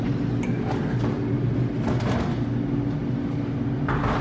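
Light clatter and rustling of bottles and containers being moved around the shelves of an open refrigerator, over a steady low appliance hum. The loudest rustle comes near the end.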